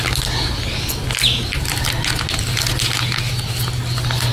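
Small plastic packet crinkling and crackling in the fingers as it is opened to get the cotton wool out, a scatter of quick sharp crackles. A low steady hum runs underneath.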